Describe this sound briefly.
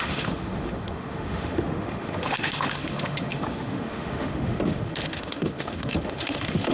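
Water lapping and sloshing against a kayak hull.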